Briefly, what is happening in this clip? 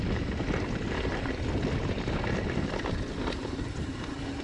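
Mountain bike ridden over a dry dirt singletrack, heard from a chest-mounted camera: a steady rumbling rattle of tyres, chain and frame over the ground, mixed with wind on the microphone.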